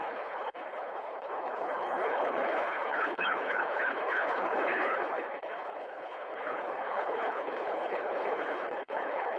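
Steady murmur of many people talking in a large room, with a few short high-pitched chirps about two and a half to four and a half seconds in.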